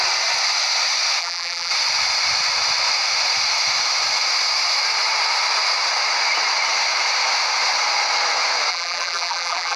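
River in flood rushing past: a loud, steady, even hiss with no let-up.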